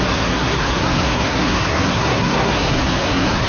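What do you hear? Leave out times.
Waterfall.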